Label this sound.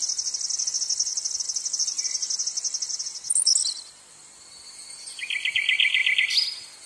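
insect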